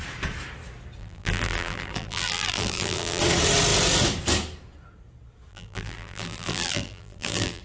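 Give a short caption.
Cordless drill/driver running in bursts as it drives screws through the security screen door's frame into pre-drilled pilot holes.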